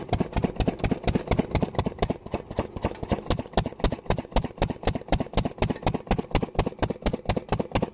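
Field Marshall Lister-type slow-speed stationary diesel engine running steadily with even chugging exhaust beats, about six a second, while driving a water pump.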